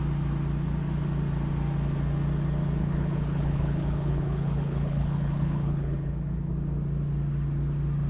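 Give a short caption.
Core aerator's small gasoline engine running steadily.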